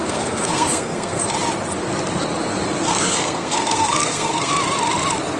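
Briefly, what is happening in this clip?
Small RC rock crawler's electric motor whining, its pitch rising and falling as the throttle changes, with the tyres crunching and scraping over ice and stones.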